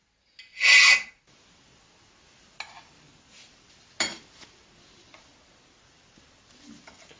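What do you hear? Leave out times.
Steel hand file scraping back and forth across the serrated spine of a steel knife blade held in a vise.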